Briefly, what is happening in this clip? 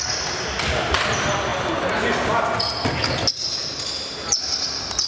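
Futsal game in an echoing sports hall: the ball is kicked and bounces on the hard floor again and again, and players shout and call out now and then.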